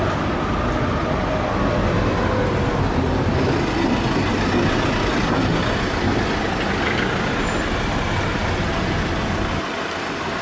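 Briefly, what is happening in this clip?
Street traffic: a delivery van's engine runs as it drives close past, over steady road noise and rumble.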